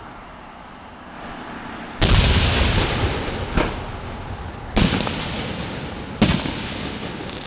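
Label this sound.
fireworks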